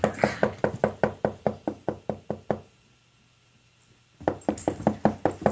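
Fast, even run of knocks and thumps, about eight a second, from two Italian greyhounds playing rough; the knocking stops for about a second and a half in the middle while one dog stands still, then starts again.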